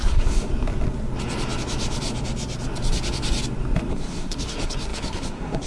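Sponge dauber rubbing across embossed paper, a run of irregular scratchy strokes with short pauses, as white craft ink is brushed lightly over the raised shells.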